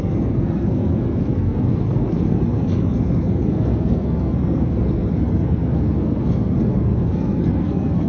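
Airliner cabin noise: a steady low rumble of engines and airflow heard from inside the passenger cabin, without change.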